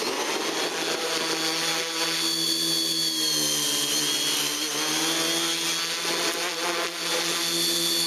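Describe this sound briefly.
Quadcopter's electric motors and propellers.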